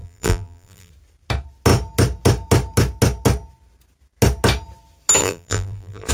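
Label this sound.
hammer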